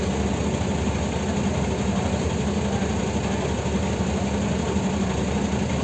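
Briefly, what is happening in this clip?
Mercedes-Benz O305 city bus heard from inside the passenger cabin: its diesel engine running steadily under the cabin's general noise.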